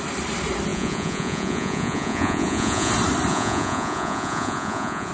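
Big Lake Superior waves surging onto a pebble beach: a steady rushing wash that builds to its loudest about halfway through.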